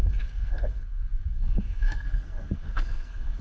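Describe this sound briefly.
Water churning and lapping around an inflatable pontoon boat under way, with a low wind rumble on the microphone and scattered small splashes and knocks. A faint, steady high whine runs underneath.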